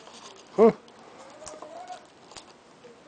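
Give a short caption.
Scattered light clicks and rustling from the camera being handled.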